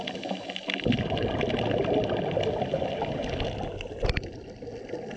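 Scuba diver's exhaled bubbles gurgling from the regulator, muffled through an underwater camera housing, with a sharp click about four seconds in.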